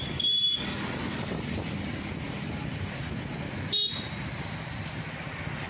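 Road traffic noise heard from a moving vehicle, a steady low rumble of engines and tyres, with short high-pitched horn beeps twice at the start and once about four seconds in.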